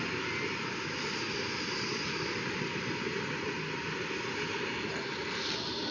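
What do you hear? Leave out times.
Freight train wagons rolling past close by: a steady rumble and rattle of wheels on the rails.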